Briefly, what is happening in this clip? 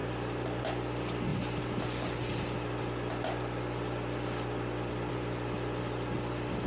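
Steady mechanical hum with scattered light clicks and knocks as a motorcycle carburetor is handled and wiped down with a paper towel, with brief paper rustling.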